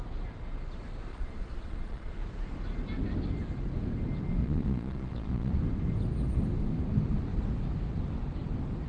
Bitan, Xindian District, New Taipei City - Thunder
Sitting on the embankment side, Viaduct below, Thunder
New Taipei City, Taiwan, 28 July 2015